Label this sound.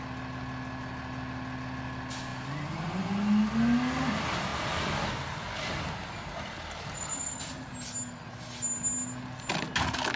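garbage truck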